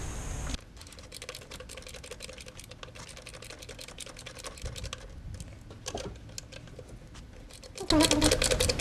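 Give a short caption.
Hand ratchet clicking in rapid strokes while tightening the ground wire bolt on the engine.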